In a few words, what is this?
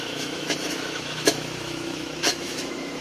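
shovel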